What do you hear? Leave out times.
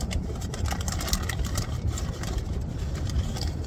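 Plastic Doritos chip bag crinkling and rustling as a hand reaches in and pulls out chips, with irregular crackles throughout over a low steady rumble.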